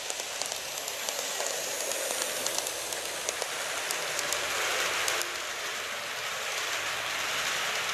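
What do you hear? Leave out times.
KATO model trains running on model track: a steady rolling hiss of small metal wheels on the rails, with fine clicks over the rail joints and a low motor hum.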